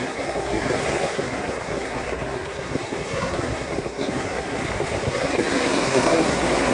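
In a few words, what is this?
ocean surf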